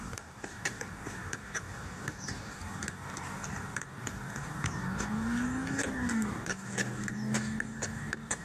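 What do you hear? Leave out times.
A soccer ball being juggled.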